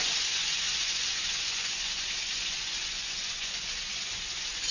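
Cut pieces of steamed chana-dal bhakose sizzling in hot spiced oil in an iron kadhai, a steady frying hiss. It eases off a little through the middle and grows louder again near the end.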